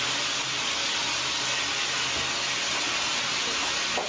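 Steady, even hiss with a low hum under it from the chicken curry cooking on the stove.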